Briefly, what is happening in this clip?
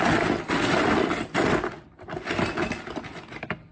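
Hands rummaging through loose Lego pieces in a plastic storage bin.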